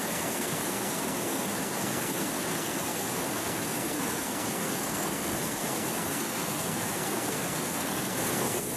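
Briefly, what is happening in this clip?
Steady rush of flowing water from a stream or small waterfall.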